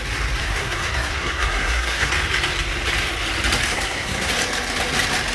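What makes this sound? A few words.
toy train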